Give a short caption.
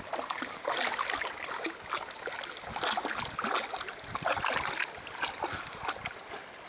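Siberian husky pawing at the bottom of a shallow stream: irregular splashes and pebbles scraping and clicking under her claws, over the rush of the flowing water.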